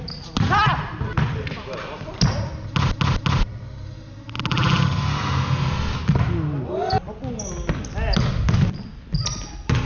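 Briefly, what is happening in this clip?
Indoor volleyball rally sounds in a large gym: repeated sharp slaps of the ball being hit and striking the floor, mixed with players' shouted calls.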